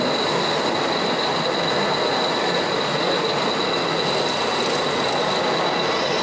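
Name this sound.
electric motor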